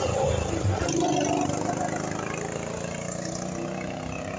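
Go-kart engine running as the kart passes close by, loudest about a second in, then fading as it drives off down the track.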